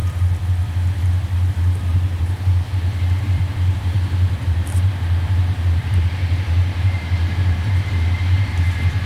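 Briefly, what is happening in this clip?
Heavy wind buffeting the camera microphone: a loud, steady, fluttering low rumble.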